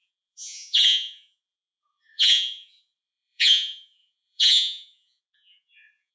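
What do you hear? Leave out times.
Budgerigar chirping: short, sharp single calls, each brief and separate.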